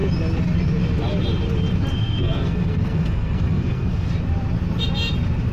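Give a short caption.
Steady low engine and road rumble from a slow-moving vehicle in street traffic.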